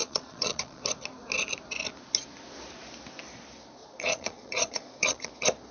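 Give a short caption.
Tailoring shears snipping through blouse fabric.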